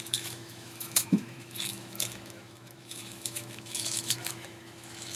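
Light crackling and clicking of small plastic toy packaging picked at and turned in the fingers, in scattered irregular bursts, over a steady low hum.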